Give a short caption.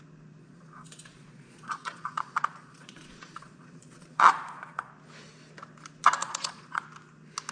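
Fuel-line hose-end fitting being threaded together with a wrench and fitted on the engine.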